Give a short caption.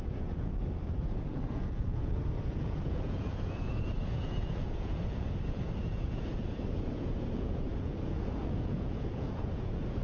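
Steady wind rush on the microphone of a moving motorcycle, with the motorcycle's engine and road noise underneath.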